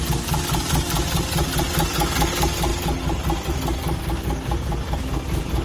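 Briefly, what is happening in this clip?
Isuzu Elf truck's engine idling steadily with an even, pulsing beat.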